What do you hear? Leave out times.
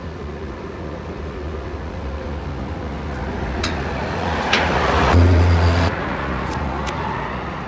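Stick arc welding with a Resanta 190 inverter welder: the arc crackles and sizzles in long runs.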